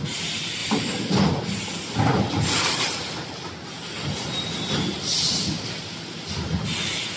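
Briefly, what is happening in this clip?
EPS 3D panel production machine running.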